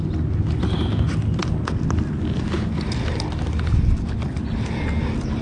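Handling noise on a plastic fishing kayak: scattered light clicks and knocks over a low rumble, with a duller thump about four seconds in.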